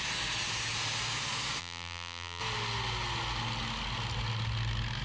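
Angle grinder running steadily and grinding the cutting edge of a steel lawn mower blade: a steady hiss of the abrasive wheel on steel over the motor's hum. This is a first test pass to check that the grind sits in the right spot on the edge.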